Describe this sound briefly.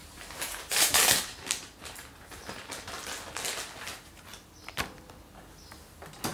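Clothing rustling and scattered light clicks and knocks as a phone is handled close up and set down.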